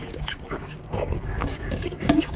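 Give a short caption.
Close-up eating sounds: wet chewing and lip-smacking of rice and dal eaten by hand, with fingers scraping a steel plate in irregular short strokes.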